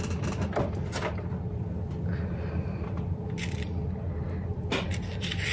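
Handling noise from someone moving close to the microphone: soft rustles and a few sharp clicks, one near the start and one about five seconds in, over a steady low hum.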